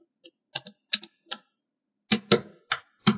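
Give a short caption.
Small magnet balls clicking and snapping together in irregular clusters of sharp clicks, with short gaps of silence between.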